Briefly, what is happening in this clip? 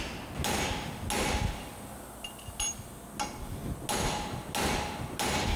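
Hammer blows on a valve-guide driver, driving new valve guides into a cast-iron cylinder head.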